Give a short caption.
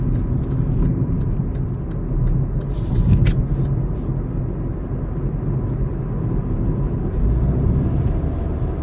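Steady engine and road rumble heard inside the cabin of a moving vehicle.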